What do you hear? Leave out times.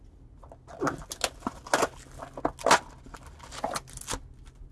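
Trading cards and their packs being handled: a busy run of sharp clicks and snaps as cards are flicked through.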